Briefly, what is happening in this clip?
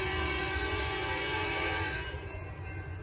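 Horn of an approaching Altamont Corridor Express commuter train, sounded from its leading cab car for the grade crossing.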